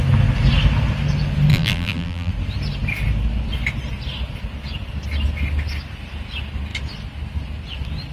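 Outdoor ambience: a steady low rumble of distant traffic, with small birds chirping in short, scattered calls throughout.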